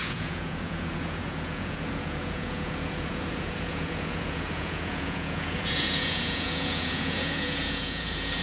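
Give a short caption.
Caterpillar 319C hydraulic excavator at work: its diesel engine runs steadily under load with a thin hydraulic whine.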